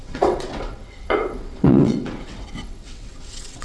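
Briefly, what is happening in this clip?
A knife knocks on a wooden chopping board.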